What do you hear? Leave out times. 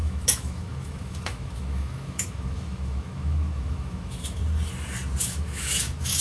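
A long knife sawing through a cooked tri-tip roast held with a fork, the blade rasping against a wooden cutting board. The strokes are faint.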